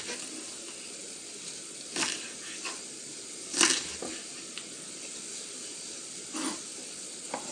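Kitchen knife slicing green onions on a wooden cutting board: about six unhurried, unevenly spaced strokes, each a short knock on the board.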